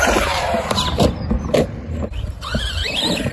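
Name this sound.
RC car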